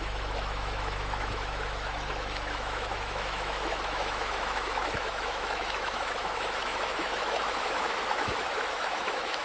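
Water spilling steadily from a fountain spillway into a pool, a constant splashing, rushing noise.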